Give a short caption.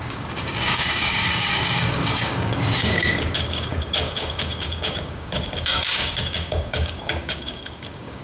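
Granular bonsai soil poured from a metal soil scoop into the pot, the grains rattling and clattering off the metal.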